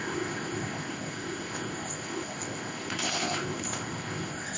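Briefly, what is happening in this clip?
A metal utensil scraping and clinking against a cooking pan.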